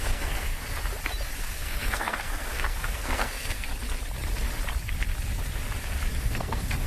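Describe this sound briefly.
Scott Spark RC 900 cross-country mountain bike descending rocky singletrack: knobby tyres crunching over loose gravel and stones, with steady clicks and knocks as the bike clatters over rocks, and a low wind rumble on the camera's microphone.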